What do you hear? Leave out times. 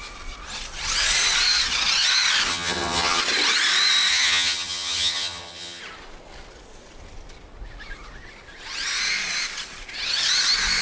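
Arrma Kraton EXB RC monster truck's electric motor and drivetrain running on 6S, whining in repeated bursts as the throttle is blipped, the pitch rising and falling with speed. There are about four bursts, with quieter spells between them.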